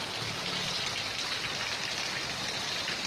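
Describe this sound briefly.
Heavy rain pouring steadily onto a wet street and pavement.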